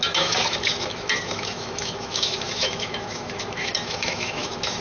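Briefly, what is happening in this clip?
Wooden chopsticks stirring and tossing sauce-coated chunks of pork belly, fish and fried tofu in a stainless steel pot, with irregular clicks, taps and scrapes against the pot's sides.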